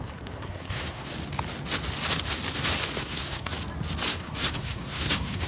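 Footsteps through dry scrub and brush: an irregular run of scuffs and rustles as the walker pushes through the plants.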